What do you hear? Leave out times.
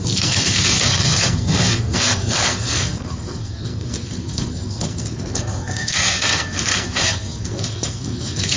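Dry, gritty sand-cement chunks crushed and crumbled between the fingers: irregular crunching and crackling in clusters, with loose grit trickling and pouring from the hands.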